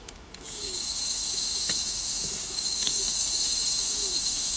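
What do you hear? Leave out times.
Desiccant beads trickling through a small funnel into the hollow aluminium spacer bar of a double glazing unit.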